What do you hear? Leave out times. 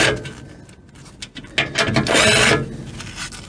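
Socket ratchet clicking in repeated short bursts as the four nuts holding the front shock turret on are undone, with quieter gaps between the bursts.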